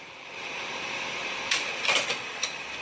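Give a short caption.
Kodak Ektapro 3000 carousel slide projector's mechanism and slide tray clicking and clunking.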